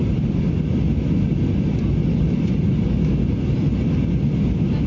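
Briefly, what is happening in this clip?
Steady cabin drone of an Airbus A319 in flight, from its two IAE V2524-A5 turbofan engines and the air rushing past the fuselage. The sound is a deep rumble with faint steady tones above it.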